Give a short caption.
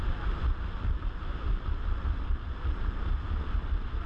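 Wind rushing over a GoPro's microphone in skydiving free fall: a loud, steady rush with a deep, constantly buffeting rumble.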